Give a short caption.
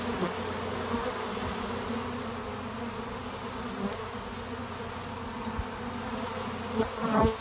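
A swarm of honey bees buzzing at close range: a steady massed hum.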